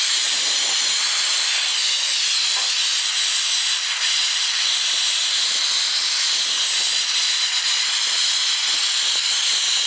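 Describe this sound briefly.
Shot-blasting nozzle fed from a pressure blast pot, a loud steady hiss of compressed air and abrasive grit as it strips paint from a VW front bumper down to bare metal.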